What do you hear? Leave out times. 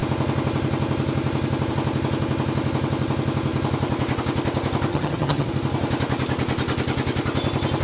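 A small engine idling steadily, a constant low hum, with a few light metal clinks.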